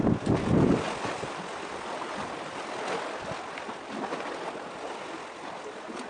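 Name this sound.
ocean waves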